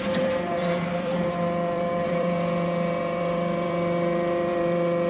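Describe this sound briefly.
Hydraulic metal-chip briquetting press running: a steady hum and whine from its hydraulic power unit, with knocks and clanks as the ram cycles and metal briquettes are pushed out.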